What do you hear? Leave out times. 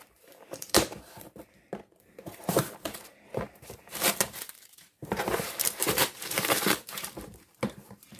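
A cardboard shipping box being opened by hand.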